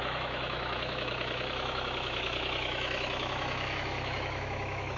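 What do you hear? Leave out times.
A few short, sharp knocks.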